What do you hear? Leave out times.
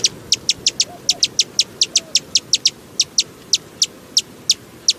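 A hummingbird calling.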